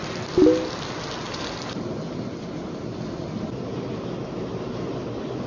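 Steady downpour of heavy rain, a dense even hiss. About half a second in, a brief, loud pitched tone cuts through it.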